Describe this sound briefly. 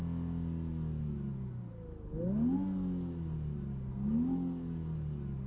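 Nissan Skyline 400R's 3.0-litre twin-turbo V6 exhaust through a NISMO Sports titanium muffler, heard from the driver's seat while the car is parked.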